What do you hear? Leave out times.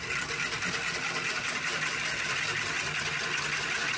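Wire whisk beating sugar into water in a pitcher to dissolve it for simple syrup: a fast, steady rattle and scrape of the whisk's wires against the pitcher's sides.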